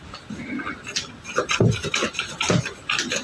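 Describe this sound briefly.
Irregular rustling, tapping and scraping of paper as a cat paws and pushes its head in among a stack of papers and books.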